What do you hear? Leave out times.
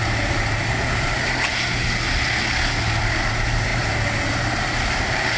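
Railway ballast tamping machine working the track.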